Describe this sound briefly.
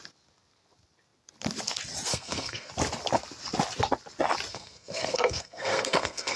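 A hiker's footsteps on a mountain trail, an irregular run of steps with rustling from the handheld camera.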